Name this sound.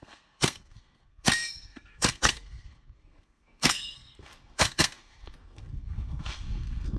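carbine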